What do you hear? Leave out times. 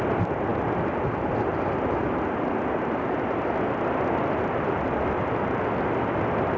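Tidewater glacier calving.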